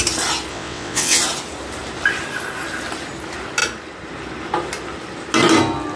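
Metal spatula stirring and scraping chunky vegetables and fish in an aluminium kadai, several short strokes about a second apart. A louder metal clatter near the end as the pan's lid is picked up.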